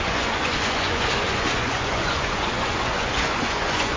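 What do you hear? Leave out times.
Steady rushing of flowing river water, with a few faint bird chirps.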